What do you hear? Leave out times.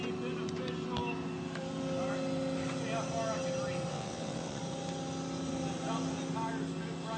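Volvo excavator's diesel engine running steadily close by, a constant hum under the whole stretch.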